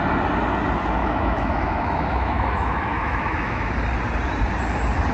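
Steady road traffic noise with a low rumble.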